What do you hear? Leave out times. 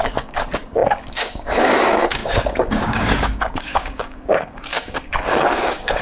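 Close-miked eating: stir-fried noodles slurped up in repeated wet sucks, with chewing and mouth clicks between them.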